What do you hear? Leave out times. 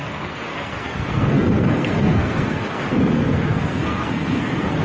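Steady rain with thunder rolling through it.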